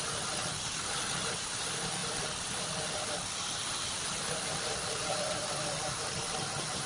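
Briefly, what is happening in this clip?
Small handheld grinder with a red abrasive disc running against a rusty chainsaw chain, scouring off the rust: a steady high-pitched whine over a hiss.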